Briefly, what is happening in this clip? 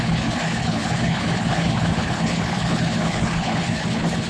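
New Holland 8080 combine harvester's diesel engine and threshing machinery running steadily while cutting a standing cereal crop: a constant low engine hum over a wide, even rushing hiss.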